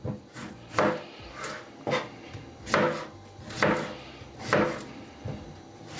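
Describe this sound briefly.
Large kitchen knife chopping potatoes into small cubes on a plastic cutting board.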